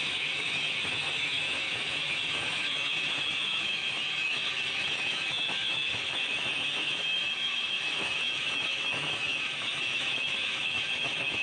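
Angle grinder with its abrasive disc held against steel, a loud, steady, high-pitched grinding whine.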